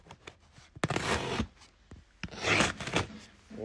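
Cardboard courier box sealed with packing tape being opened by hand: two tearing, scraping rips, one about a second in and one near three seconds, with small clicks and knocks of handling in between.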